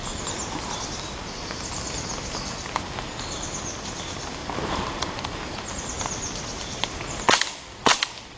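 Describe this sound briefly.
Airsoft gun fired in single shots.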